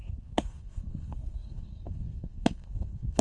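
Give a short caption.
A knife chopping into the hard rind of a small seed squash.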